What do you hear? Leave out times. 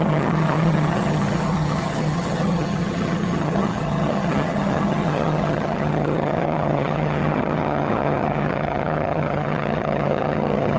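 Eurocopter EC135T2+ twin-turbine helicopter hovering low and moving over to set down, its rotor and engines running steadily.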